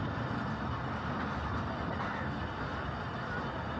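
Pakistan Railways passenger train rolling slowly into a station. Its wheels rumble steadily on the rails, with a few faint clicks about a second and a half and two seconds in.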